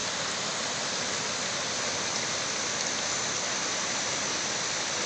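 Steady rushing of a river flowing over rocks.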